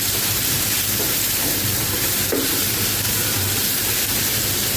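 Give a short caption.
Grated taro frying in hot oil with onions: a steady sizzle while a plastic slotted spatula stirs it, scraping and knocking against the pan now and then.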